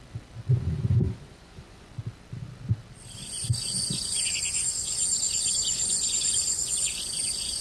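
Crickets and other insects chirring in dry grass at night, starting about two and a half seconds in: a steady high chirr with a pulsing trill and quicker chirps beneath it. A few soft low thumps come before it.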